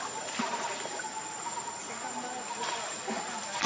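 A steady high-pitched insect drone in the trees, over a faint background hiss. A single sharp crack comes near the end.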